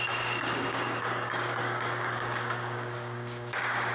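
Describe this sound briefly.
Table tennis ball hit back and forth in three rallies.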